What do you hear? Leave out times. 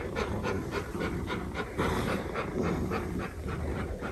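Alaskan malamute panting softly in a quick, even rhythm.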